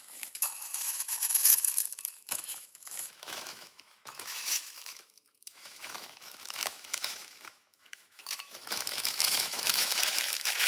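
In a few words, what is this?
snack bag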